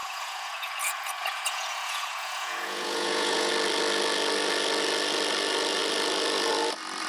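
Compact front-loader tractor engine running as the tractor pulls away, with a few light clicks and knocks. About two and a half seconds in it turns into a louder, steadier hum with hiss.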